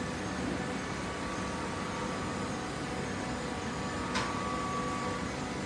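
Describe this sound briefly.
TCM horizontal hydraulic baler running with a steady mechanical hum. A few sharp clanks break in.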